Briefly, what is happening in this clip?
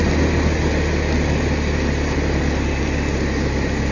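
BMW R1200 RT's boxer-twin engine idling at a standstill.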